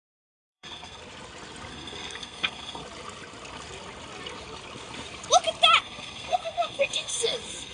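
Steady wash of water stirred in a swimming pool, with a voice calling out in short bursts twice in the second half, louder than the water.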